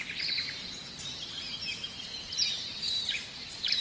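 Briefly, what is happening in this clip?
Outdoor bird chorus: many short high chirps and calls from several birds, continuing steadily.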